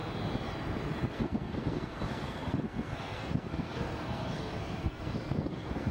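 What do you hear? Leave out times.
A McDonnell Douglas MD-88's rear-mounted Pratt & Whitney JT8D turbofans at takeoff power as the jet lifts off and climbs out.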